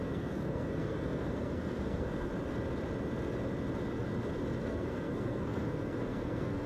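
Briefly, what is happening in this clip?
Steady low rumble of the moving vehicle carrying the camera: engine running and road noise at an unchanging pace.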